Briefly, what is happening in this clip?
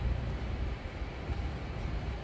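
Steady low rumbling background noise inside a large warehouse, with no distinct events.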